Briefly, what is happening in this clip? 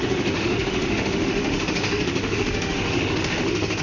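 Big Thunder Mountain Railroad mine-train coaster rolling along its track, a steady loud rumble heard from an open car.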